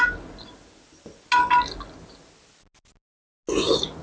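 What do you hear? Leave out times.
Metal spoon and fork clinking and scraping against a glass bowl of lontong sayur curry. There are several sharp clinks with a short ring, and eating mouth sounds between them.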